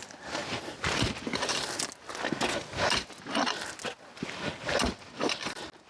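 Digging by hand into the ground: a digging tool strikes in three sharp blows about two seconds apart, with gritty scraping and crunching of soil between them.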